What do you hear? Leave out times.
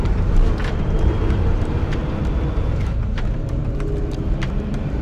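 Porsche Carrera 2.7 RS Lightweight's air-cooled 2.7-litre flat-six engine revving hard on the move.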